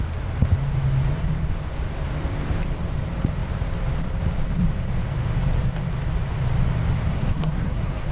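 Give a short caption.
Steady heavy rain of a thunderstorm, a dense hiss throughout.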